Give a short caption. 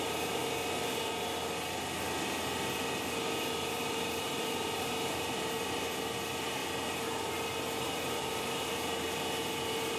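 Drum buffing machine running steadily with a constant motor whine, while the edge of a painted cabinet panel is pressed and rubbed against its spinning wheel.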